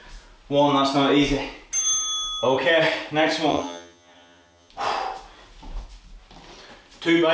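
A brief bell-like ding with several ringing tones about two seconds in, from the workout's interval timer as the work period ends and the rest period begins. A man's voice speaks on either side of it.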